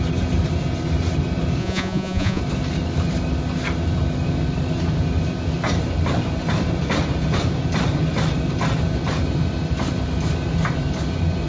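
Steady hum of workshop machinery with a run of sharp metallic clicks and scrapes as a lab mixer's metal mixing bowl is cleaned out by hand. The clicks come quickest through the middle stretch.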